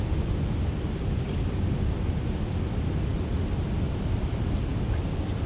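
Steady rushing noise of fast water pouring below a dam spillway, even throughout with no distinct events.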